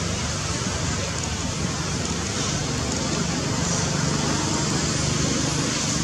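Steady low rumbling outdoor background noise with no distinct events; no monkey calls stand out.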